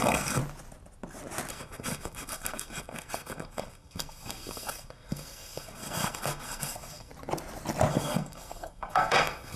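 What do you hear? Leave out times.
Folding knife slitting packing tape on a cardboard box: a faint, uneven scraping and ripping of tape and card.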